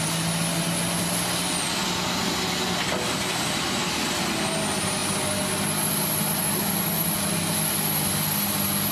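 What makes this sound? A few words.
excavator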